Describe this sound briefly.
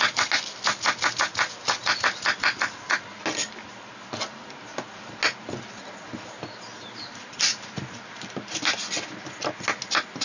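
Chef's knife finely chopping leafy greens and cucumber on a plastic cutting board: sharp blade taps against the board, sometimes single, sometimes in quick even runs.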